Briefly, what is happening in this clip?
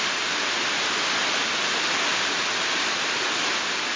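Steady rush of falling water, an even hiss with no breaks.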